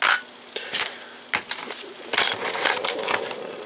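Small metal hand tools clinking and tapping against each other, the plastic tool box and the tabletop while being rummaged through, in a string of about seven sharp clinks.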